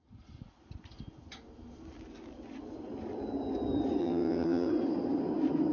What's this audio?
Soundscapes > Urban
final tram 19
finland, hervanta, tram